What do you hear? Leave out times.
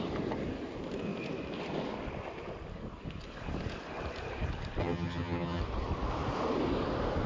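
Surf breaking and washing up the sand in repeated swells, with wind rumbling on the microphone.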